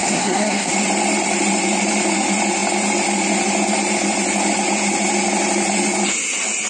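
RO water purifier's booster pump running with a steady hum, cutting off about five and a half seconds in; a sharp knock follows about a second later.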